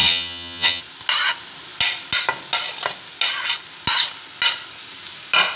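Diced brinjal being scraped off a ceramic plate into a hot pan of frying onions: about ten sharp clinks and knocks against the plate and the pan, irregularly spaced, over a faint sizzle.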